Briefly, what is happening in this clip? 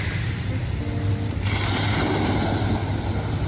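Small waves washing onto a sandy shore.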